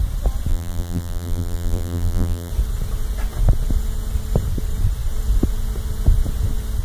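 Low, uneven rumble of wind buffeting the microphone, with scattered small clicks and a faint steady hum in the background.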